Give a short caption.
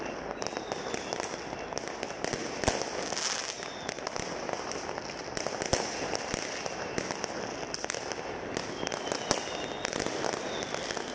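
Many fireworks and firecrackers going off across a city at once: a continuous rumble and crackle of distant bangs with sharper, nearer pops scattered irregularly through it, and now and then a short high whistle that falls slightly in pitch.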